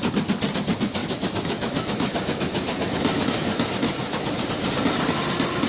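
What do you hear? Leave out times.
LMS Black 5 steam locomotive No 45212 passing close by under steam.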